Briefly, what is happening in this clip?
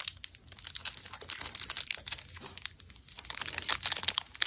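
Plastic wrapping on a stack of Pokémon trading cards crinkling and rustling as it is handled.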